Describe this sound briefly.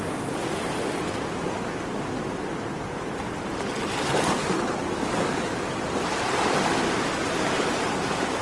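Sea waves washing against a concrete harbour quay.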